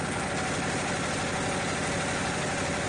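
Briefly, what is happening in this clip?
Large band sawmill running, its blade cutting lengthwise through a giant teak log with a steady machine drone.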